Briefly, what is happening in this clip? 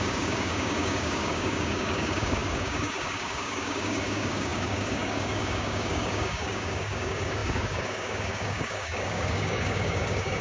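Ram pickup truck engine idling steadily, heard up close from the open engine bay.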